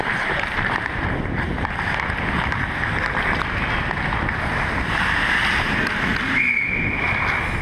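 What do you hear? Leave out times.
Rushing wind and motion noise on a hockey player's worn action camera as he skates, with skate blades scraping the ice and scattered sharp clicks.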